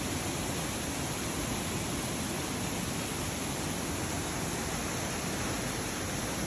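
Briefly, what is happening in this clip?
A waterfall of the Kawazu Seven Falls rushing steadily over rock, a dense unbroken sound of falling water.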